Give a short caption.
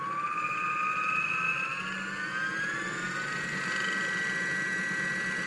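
Electric motor of a homemade guitar pickup winder, belt-driving the bobbin spindle and run up with a foot controller.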